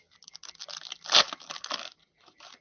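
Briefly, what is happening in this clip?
Foil trading-card pack torn open by hand.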